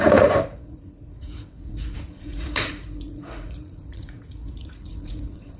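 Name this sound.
plastic parts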